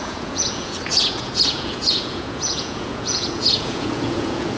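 Small birds chirping outdoors: short, high chirps in quick groups, about twice a second, stopping about three and a half seconds in.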